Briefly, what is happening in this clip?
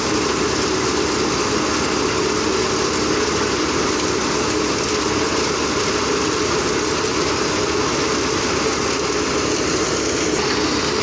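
Tractor-powered thresher threshing mustard, a loud, steady mechanical noise from the engine and the machine running under load, with no break.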